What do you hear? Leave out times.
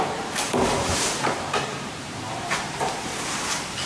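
A wooden door being handled and pushed open.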